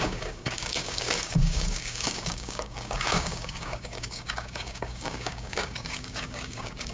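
Wrapped trading-card packs and their cardboard box being handled: crinkling wrappers with several sharp taps and a loud thump about one and a half seconds in.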